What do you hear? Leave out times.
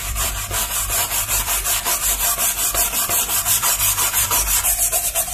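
A small hand brush scrubbing rust off a steel knife blade in a tray of liquid: fast, even back-and-forth strokes.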